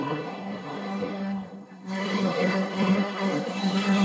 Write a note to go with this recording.
Tag der offenen Tür, 5.12.2009: Streicher AG